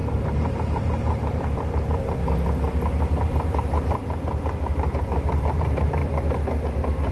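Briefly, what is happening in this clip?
Heavy diesel engine of earthmoving machinery running steadily with a deep throb.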